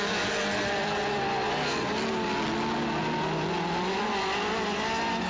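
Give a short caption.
Autocross race cars running flat out on a dirt track, engines revving high with the pitch rising and falling continually.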